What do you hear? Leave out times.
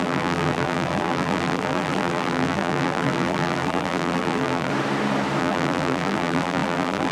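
Mastercraft floor fan running at constant speed: a steady rush of air over a low, even hum.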